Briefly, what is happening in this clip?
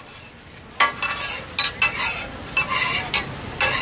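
Metal spatulas clanking and scraping on a large flat griddle (tawa).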